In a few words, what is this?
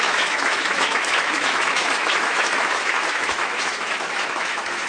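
applause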